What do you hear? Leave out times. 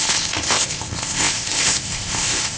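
Bubble wrap being crumpled and pulled off a small packaged item, plastic crinkling and crackling in sharp bursts.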